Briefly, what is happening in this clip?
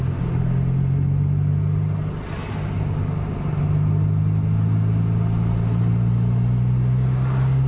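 Road vehicle engine running under load, heard from inside a moving car.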